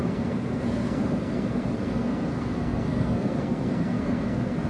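NAVAC Master-series refrigerant recovery machine running steadily with a low hum, its compressor pulling refrigerant out of the system.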